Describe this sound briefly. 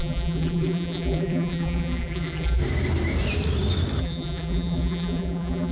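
Light steps and rustling through grass and fallen leaves.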